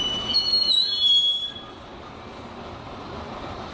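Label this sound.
commuter train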